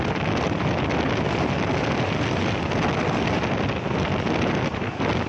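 Pakistan Railways passenger train running at speed, heard from aboard: a steady rumble of the wheels on the rails mixed with wind rushing over the microphone.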